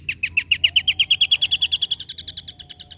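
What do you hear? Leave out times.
Scaly-crowned babbler (asi topi sisik) singing. It gives three bouts of rapid repeated notes that rise in pitch.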